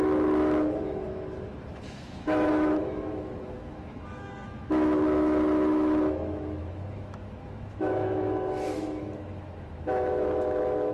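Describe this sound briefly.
Amtrak F59PHI locomotive's five-chime air horn blowing about eleven blasts, some long and some short, in repeated grade-crossing signals, each a little fainter as the train pulls away down the street.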